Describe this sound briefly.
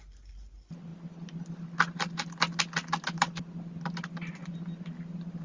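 Close-miked chewing of Greek yogurt with crunchy granola: a dense, irregular run of small crisp crunches.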